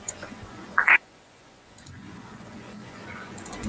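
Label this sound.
click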